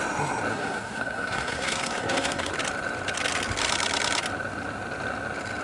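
Camera shutters firing in rapid bursts, four or so short runs of clicks about two to four seconds in, the longest about half a second, over steady wind noise.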